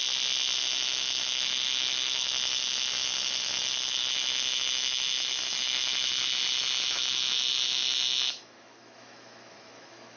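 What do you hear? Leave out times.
TIG welding arc from a TIG AC/DC 220P welder on an aluminium air-conditioning tube: a loud, steady, high-pitched electric buzz.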